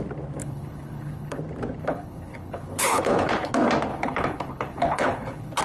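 Nylon zip tie being pulled tight through its ratchet around plastic drip tubing and a bracket: a rapid run of sharp clicks about three seconds in, and another short run near the end.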